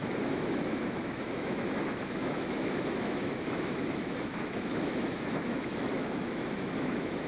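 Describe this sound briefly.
Wind blowing across the camcorder microphone, a steady rushing noise.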